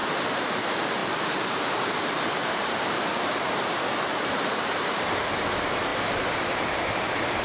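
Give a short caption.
Whitewater rapids rushing over rocks.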